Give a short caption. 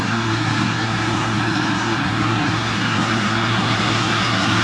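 Agco Allis 9455 tractor pulling a New Holland FP230 pull-type forage harvester as it chops alfalfa: a steady machine drone that grows slowly louder as the rig comes closer.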